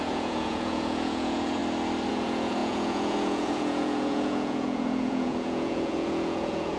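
Model aircraft engine of a garden-railway Bo-Bo locomotive running steadily with a buzzing note that wavers a little in pitch, hauling a long goods train.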